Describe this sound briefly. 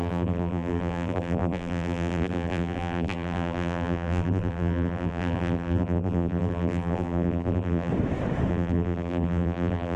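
Tatra T3 tram running, heard from inside the car: a steady rumble with wheels clicking over the rail joints.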